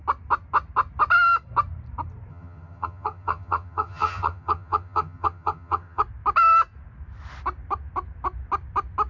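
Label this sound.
chicken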